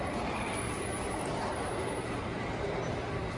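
Steady background rumble and hiss of a train station ticket hall, with no single event standing out.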